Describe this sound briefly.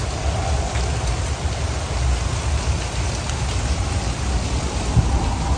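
Light rain falling on a concrete walkway and shrubs, heard as a steady soft hiss with a few sharp drop ticks.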